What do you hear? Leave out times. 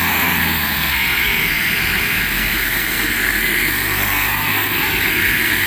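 Street traffic in the rain: a steady noise of tyres on wet road, with vehicles passing by in a few broad swells over a low rumble.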